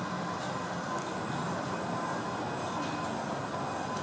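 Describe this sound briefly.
Perce-Neige funicular car running, heard from inside its cab as it rolls slowly into the station.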